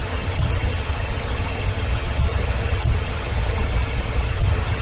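Computer mouse clicks: three short, sharp clicks a second or two apart, over a faint steady hum.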